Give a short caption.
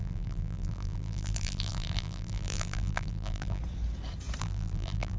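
A person chewing big mouthfuls of a cheeseburger with lettuce and a grilled-cheese bun, with many small wet mouth clicks and smacks over a low steady hum.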